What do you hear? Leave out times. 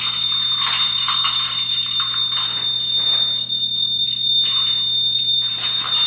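Building fire alarm sounding one steady, unbroken high-pitched tone.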